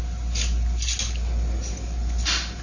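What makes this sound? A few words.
dental instruments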